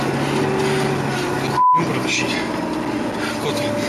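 Muffled talk inside a moving car over a steady engine and road hum, cut by one short, loud, high beep about two seconds in: a censor bleep over a swear word.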